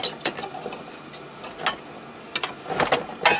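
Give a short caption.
Small objects being handled: scattered clicks, taps and knocks at irregular intervals.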